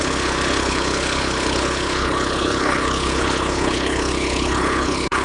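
Rear-tine rototiller's small gasoline engine running steadily as its tines churn through grassy, root-filled ground, on a newly fitted drive belt. The sound breaks off for an instant about five seconds in.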